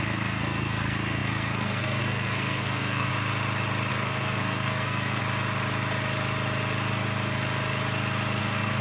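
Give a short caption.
Small gasoline engine driving the truck scale's hydraulic pump, running steadily.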